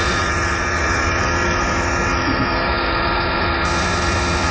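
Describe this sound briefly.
Milling machine spindle running with a drill bit cutting through a metal disc: a steady machine drone with a few held tones over a low hum.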